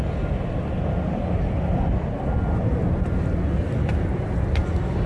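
Steady low outdoor rumble, with faint footsteps on stone stairs, a few in quick succession toward the end.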